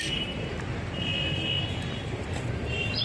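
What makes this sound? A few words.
metal bowl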